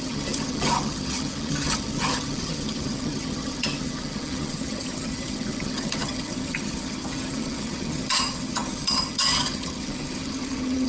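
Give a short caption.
A cooking utensil stirring, scraping and tapping in a pot or pan, over a steady low hum.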